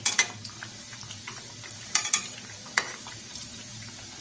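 A metal spatula clinks against a kadai as tikiya are turned in hot oil: two clicks just after the start, two more about two seconds in, and one at about three seconds. Gentle frying in the oil goes on underneath.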